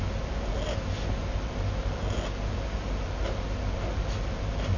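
Steel dip-pen nib scratching across manga manuscript paper in short strokes, about one a second, during inking, over a low steady hum.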